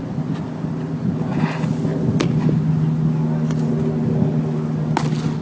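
Two sharp cracks of a baseball striking, about two and a half seconds apart, over a steady low hum.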